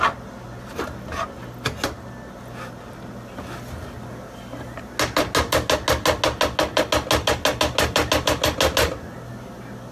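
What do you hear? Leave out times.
Wooden spoon knocking against a black skillet of fried rice while stirring: a few scattered knocks.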